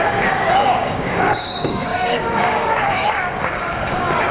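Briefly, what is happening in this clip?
Crowd chatter filling a school gym during a basketball game.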